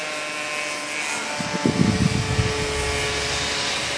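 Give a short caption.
Radio-controlled model aircraft flying overhead, its motor and propeller making a steady hum whose pitch drifts slowly as it flies.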